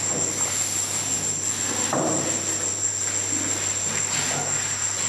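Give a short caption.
Steady high-pitched trill of crickets over a low, steady hum.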